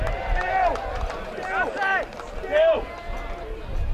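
Several voices of players and onlookers shouting and calling out, each shout rising and then falling in pitch, over a low rumble.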